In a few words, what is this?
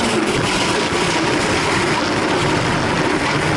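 car engine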